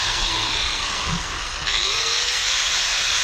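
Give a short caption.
Corded angle grinder running with its disc cutting through metal. Its motor pitch sags slowly as the disc bites, recovers when it eases off.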